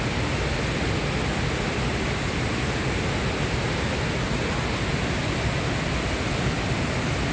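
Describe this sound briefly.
Large cascading waterfall: a steady, loud rush of falling white water.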